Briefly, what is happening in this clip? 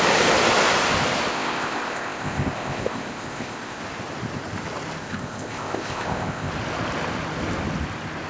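Small sea waves washing in and out on a sandy beach.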